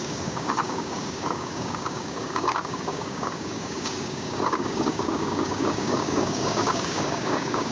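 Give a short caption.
Steady street traffic noise.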